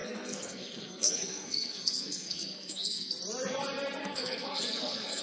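Basketball game on a gym court: sneakers squeaking in many short, high chirps against the floor, with one sharp thud of the ball about a second in. Players' voices call out from about four seconds in.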